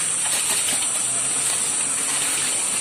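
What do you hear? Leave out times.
Forest ambience: a steady high-pitched hiss.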